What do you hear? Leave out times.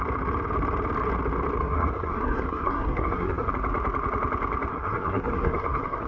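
KTM off-road motorcycle engine running steadily while the bike rides along a dirt trail.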